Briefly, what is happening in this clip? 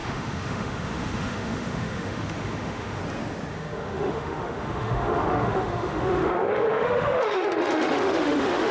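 Fighter jet engine roar.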